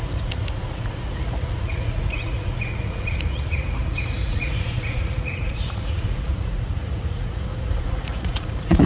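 Outdoor ambience with a steady high insect drone and, in the middle, a run of about eight short, evenly spaced chirps. About eight and a half seconds in, a loud, brief thump.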